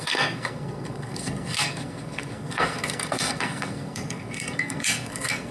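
Steel jaws of Crescent Code Red 11-inch nail pulling pliers gripping and rolling nails out of wood molding: irregular, sharp metallic clicks and clinks as the jaws bite the nails and knock against the trim.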